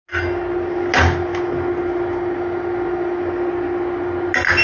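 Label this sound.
steel utensils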